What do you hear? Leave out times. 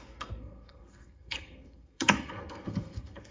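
Irregular metallic clicks and clinks of a brake line flaring tool's steel parts being handled and fitted together, with a few sharper clacks.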